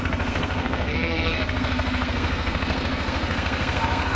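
Boat engine running steadily with a fast, even pulsing beat.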